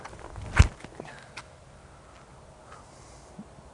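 A single sharp thump about a second in, from a disc golfer's feet planting on a concrete tee pad as he throws sidearm, with a couple of faint footstep clicks after it; the rest is a low, steady outdoor background.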